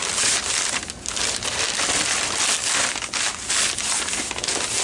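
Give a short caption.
Packing paper crinkling and crumpling continuously as it is handled, with only brief pauses.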